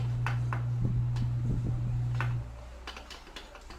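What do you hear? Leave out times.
Metal hand tool clicking and tapping on a bicycle's headset and stem while the fork is being fitted: a handful of sharp separate clicks.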